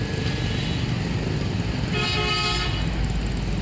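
Road traffic running steadily, with a vehicle horn sounding once for just under a second about two seconds in.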